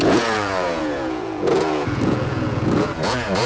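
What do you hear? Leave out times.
Dirt bike engines revving up and down over and over, their pitch rising and falling.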